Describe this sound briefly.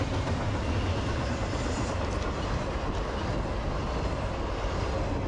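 Intermodal freight train's double-stack container and trailer cars rolling past, a steady rumble with wheels clicking over the rail joints.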